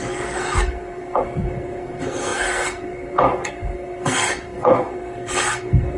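Small brass hand plane cutting short strokes along the edge of a walnut seat, faceting the bevel: a few brief scraping cuts, with sharp clicks as the plane is set down or lifted.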